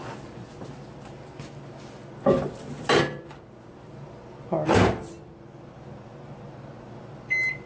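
Oster countertop microwave being loaded and shut: two knocks about two and a half and three seconds in, then a louder bang as the door is closed about five seconds in, and a single short keypad beep near the end.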